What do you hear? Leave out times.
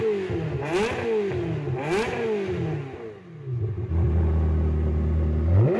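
Ferrari 360 Spider's 3.6-litre V8 revved through its exhaust in four quick blips, the pitch rising and falling each time. It drops back to a steady idle.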